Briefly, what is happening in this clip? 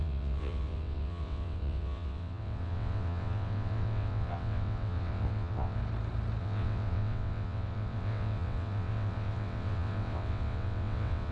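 Heavy haulage truck's diesel engine running steadily, pulling a multi-axle trailer loaded with a tram.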